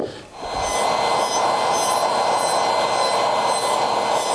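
A knock as the wooden bowl blank is set into the jig. Then, from about half a second in, a table saw blade runs and cuts the bowl blank as it is turned by hand in the jig, together with a shop vac pulling the sawdust off. The sound is a loud, steady grinding whir.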